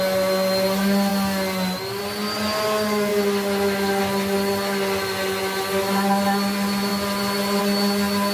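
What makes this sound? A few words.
orbital sander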